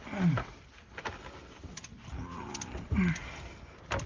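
Metal hand tools clinking and clicking several times as the plug is refitted to the rear differential housing, with a couple of short, low voice sounds between the clicks.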